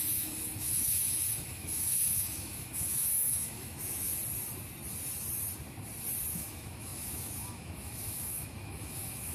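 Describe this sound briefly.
Narrow-gauge steam locomotive pulling away.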